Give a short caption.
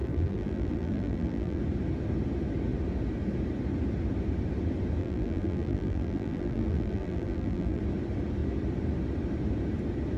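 Steady low rumble and hum inside a car's cabin as the car stands waiting at a traffic light.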